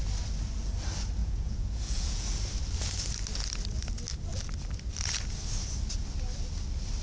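Plastic packaging crinkling as a hand handles a hanging bag of rubber bands, with a cluster of sharp crackles about three and a half to five and a half seconds in, over a steady low rumble.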